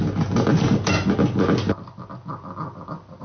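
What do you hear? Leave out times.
A crisp thin-crust pepperoni pizza being cut on its pan.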